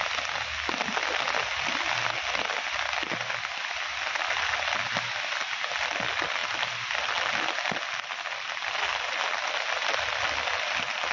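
Heavy rain falling: a steady, dense hiss that holds even throughout.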